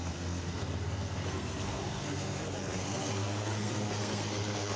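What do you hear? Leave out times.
Two cordless battery lawn mowers, an EGO Select Cut XP and a Ryobi 40V HP Crosscut, both dual-blade, running together: a steady motor hum with the swish of blades chopping tall, thick grass, growing louder as the mowers come closer.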